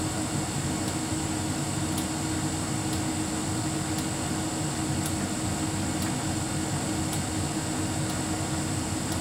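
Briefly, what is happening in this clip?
Hotpoint heat pump tumble dryer running.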